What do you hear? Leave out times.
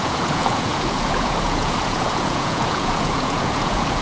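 Steady rushing of a flowing stream.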